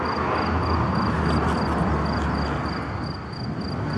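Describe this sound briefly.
Outdoor ambience: a steady low rumble and hiss.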